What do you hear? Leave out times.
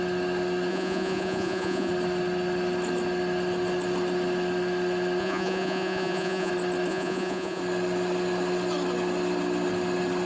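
Metal lathe running with an engine crankshaft spinning in its chuck.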